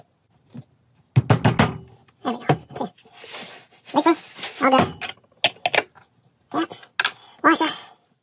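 A high-pitched, chattering voice in short snatches, like speech played back fast, mixed with sharp clicks and knocks of handling.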